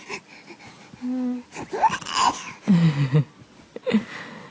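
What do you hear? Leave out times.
A young baby's breathy sounds and brief coos.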